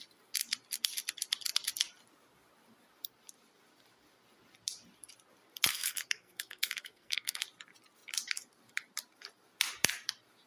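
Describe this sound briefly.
Plastic Kinder Joy surprise eggs being handled and opened: spells of crinkling and clicking as the plastic shell is pulled apart and the thin seal is peeled off the treat half, with quiet gaps between spells.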